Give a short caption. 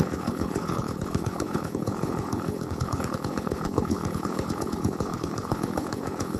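Echo CS400 two-stroke chainsaw engine idling with a regular pulse.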